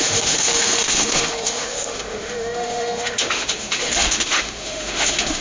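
Sialkoti domestic pigeons cooing, with several sharp clicks and knocks from the loft's metal grille door being handled, the loudest about a second in.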